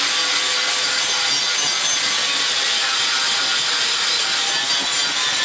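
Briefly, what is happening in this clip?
Electric angle grinder with an abrasive disc grinding the edge of a flat steel bar: a steady grinding hiss over the motor's whine.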